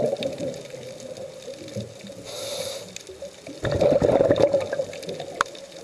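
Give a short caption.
Scuba breathing through a regulator underwater.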